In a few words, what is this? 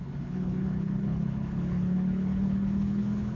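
car engine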